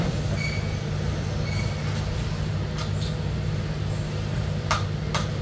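Steady low electrical hum with faint hiss, from the repair bench equipment. Two faint clicks about five seconds in.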